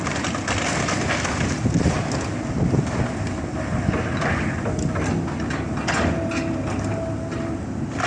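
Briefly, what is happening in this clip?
Hydraulic excavator running as it demolishes a wood-frame building.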